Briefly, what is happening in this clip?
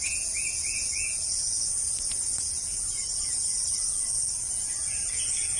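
Garden ambience: a steady high-pitched insect drone.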